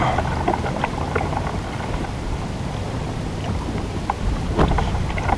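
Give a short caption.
Water lapping and splashing against a fishing kayak's hull on choppy open ocean, over a steady low rumble of wind on the microphone, with a few light knocks scattered through.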